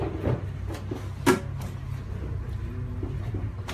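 Raw leg of lamb being handled and turned over on a wooden butcher's board: scattered small knocks, with a sharp knock about one and a half seconds in and another just before the end.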